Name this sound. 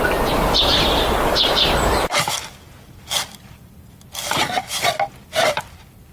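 birds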